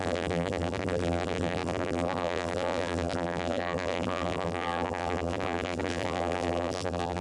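Indistinct talk and calls from several people across a softball field, overlapping, with a low steady hum underneath and scattered small clicks.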